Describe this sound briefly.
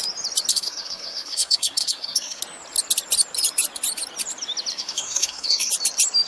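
Small songbirds singing: repeated phrases of high, rapid trills and chirps with quick ticking notes, pausing briefly now and then.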